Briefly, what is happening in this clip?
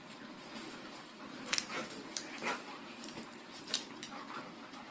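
Two dogs play-fighting: scuffling.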